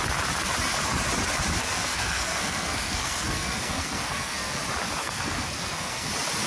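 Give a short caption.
Sea waves breaking and foaming up a sandy beach, with wind on the microphone.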